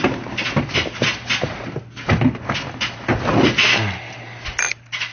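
Irregular clicks, knocks and rustling of hands at work, over a low steady hum, with one sharp click near the end that is the loudest sound.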